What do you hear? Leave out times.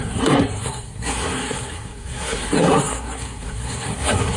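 Close-up handling noise: a fabric cover and plastic sheeting rustling as they are moved.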